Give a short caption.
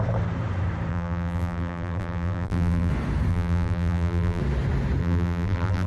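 Car engines accelerating hard on a street, in several short takes joined by sudden cuts.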